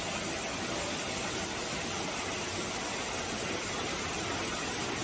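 Steady rushing water of a street flood, a constant even hiss with no breaks.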